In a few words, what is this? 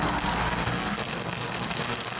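welder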